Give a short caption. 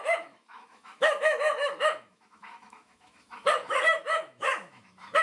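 Recorded dog barking played back: a small dog yapping in four quick bursts of rapid, high-pitched barks.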